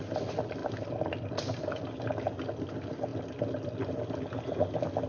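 Chicken soup simmering under the lid of an aluminium pot: a steady bubbling of small, irregular pops and gurgles. It is cooking on the hotplate's retained heat after the hotplate has been switched off.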